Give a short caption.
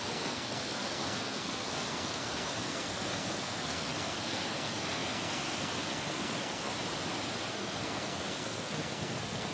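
Mountain stream rushing and splashing over boulders, a steady loud rush of white water.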